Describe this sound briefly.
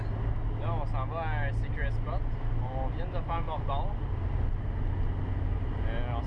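Steady low road and engine rumble inside the cabin of a moving Volkswagen car, with men talking over it for most of the time.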